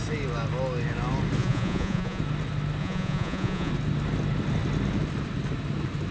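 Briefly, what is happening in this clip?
A truck's diesel engine running steadily, heard from inside the cab while driving, with a low drone and road noise from the tyres.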